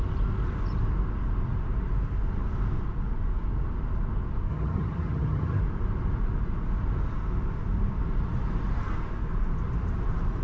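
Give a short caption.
A car driving along a city street: a steady low rumble of engine and tyre noise, with a few faint swells as traffic passes.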